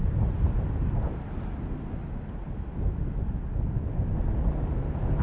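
Wind buffeting the microphone: a loud, fluctuating low rumble, with a stronger gust near the end.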